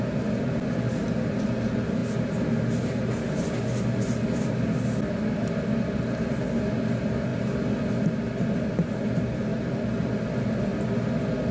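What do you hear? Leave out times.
Steady hum of a kitchen appliance's fan running, with a few faint clicks and taps of bowls being handled.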